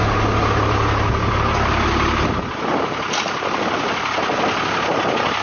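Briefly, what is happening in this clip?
Freightliner FL80 truck's diesel engine idling, a steady low drone heard from inside the cab.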